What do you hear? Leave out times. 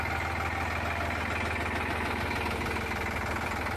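Indo Farm 3048 DI tractor's diesel engine running steadily with an even, throbbing note.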